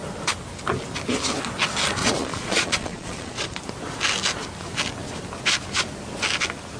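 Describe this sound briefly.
Small hand screwdriver turning a tiny end-stop mounting screw in a 3D-printer's aluminium frame: irregular short scraping and clicking strokes, some in quick runs. The screw keeps turning without yet getting tight.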